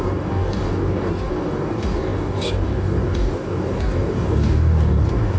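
Claas CT-40 paddy harvester running steadily, a low diesel engine hum that swells louder about four and a half seconds in. A brief high squeak comes a little before halfway.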